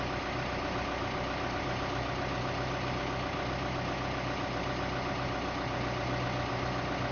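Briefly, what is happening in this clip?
Heavy diesel engines of road-construction machinery running, their tone shifting several times.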